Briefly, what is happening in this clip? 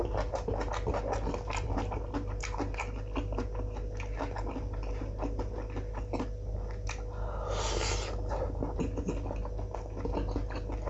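Close-miked eating of rice and curry by hand.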